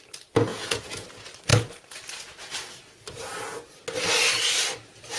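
Clear plastic wrapping rustling and rubbing as a metal drive cage is pulled out of it, with two sharp knocks about a half and one and a half seconds in.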